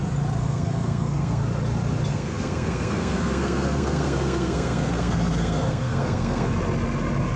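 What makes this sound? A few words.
vehicle engine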